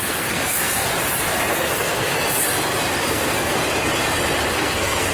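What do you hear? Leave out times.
Double-stack intermodal freight cars of a fast CSX train rolling past: a steady, loud noise of steel wheels running on rail, with clicks over the rail joints and a faint wavering squeal from the wheels.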